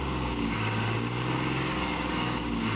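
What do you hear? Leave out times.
New Holland TT55 tractor's diesel engine straining to free the tractor, which is stuck in a muddy paddy field.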